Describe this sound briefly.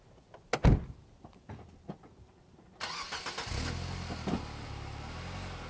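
A car.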